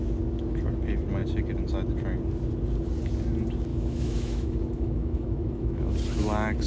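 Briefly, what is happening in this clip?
Passenger train running, heard from inside the carriage: a steady rumble with a low, even two-note hum under it.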